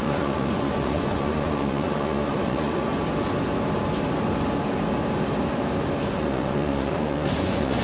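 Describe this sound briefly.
Volvo B7TL double-decker bus under way, heard from inside the passenger saloon: a loud, steady engine and drivetrain whine of the kind enthusiasts call a 'hoover', over road noise and light rattles.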